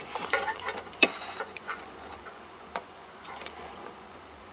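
Scattered sharp clicks and light knocks, about eight in all and loudest right at the start, as a black plastic multi-pin wiring-harness connector for a BMW top hi-fi amplifier is handled.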